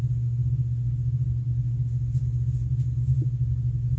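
Steady low background hum, with nothing else standing out.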